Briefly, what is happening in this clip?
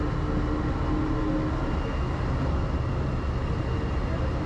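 Airport people-mover train running, heard from inside the car: a steady low rumble with a humming motor whine whose pitch shifts a little.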